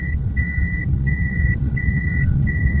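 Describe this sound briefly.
A car's reversing beeper sounding in the cabin while the car drives in reverse.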